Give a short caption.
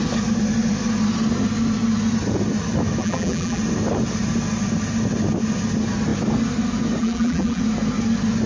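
An engine running steadily aboard a small fishing boat: a low, even hum that holds the same speed throughout.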